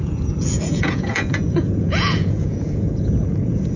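A few sharp clinks and clicks of utensils being handled, the loudest a little over a second in, over a steady low rumble.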